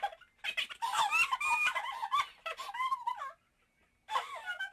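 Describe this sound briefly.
Young women's voices sped up into high, squeaky chipmunk voices, chattering and giggling in short bursts with brief gaps.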